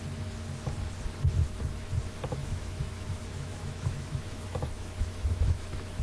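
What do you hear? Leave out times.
Steady low electrical hum with irregular soft low thumps and occasional brief clicks.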